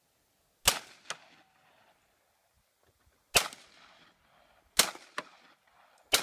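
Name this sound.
gunshot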